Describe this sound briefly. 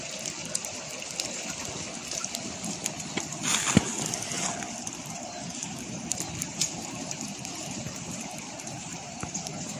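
Small forest brook trickling steadily with snowmelt.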